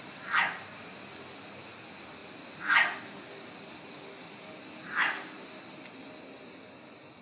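Three short barking calls, evenly spaced about two seconds apart, over a steady high chorus of night insects: a field recording that the recordist takes for a mountain lion's 'cat bark', though he first took it for an owl.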